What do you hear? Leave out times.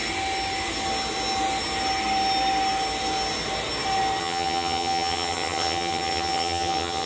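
Stick vacuum running steadily as its powered floor head is pushed over rug and carpet. A constant motor whine sits over the rushing of air and the brush.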